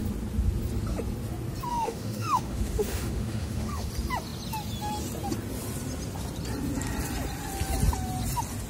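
Puppy whimpering: a string of short high whines, each falling in pitch, through the middle, then a longer held whine near the end.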